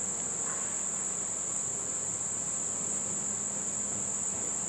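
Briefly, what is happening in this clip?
Steady, high-pitched chorus of singing insects: an unbroken shrill drone that holds the same pitch throughout.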